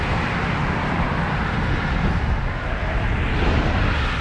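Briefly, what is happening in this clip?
Wind rushing over the microphone of a moving bicycle.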